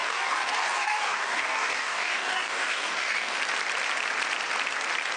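Steady applause from many people clapping their hands, dense and unbroken.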